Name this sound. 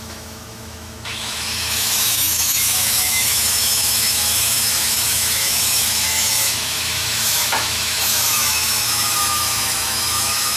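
hammer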